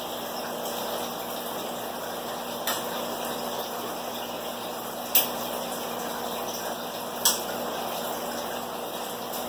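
Steady bubbling and trickling of aquarium filters and air pumps in a fish room, with a low steady hum underneath. Three brief clicks stand out, about two and a half, five and seven seconds in.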